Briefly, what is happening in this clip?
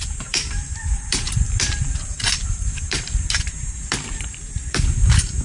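Bolo knife striking small oyster shells (sisi) stuck to mangrove wood.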